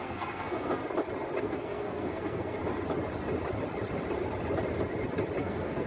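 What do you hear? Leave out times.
Narrow-gauge Quarry Hunslet steam locomotive running with its train, heard from directly behind the tender.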